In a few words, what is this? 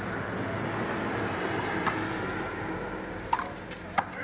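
vehicle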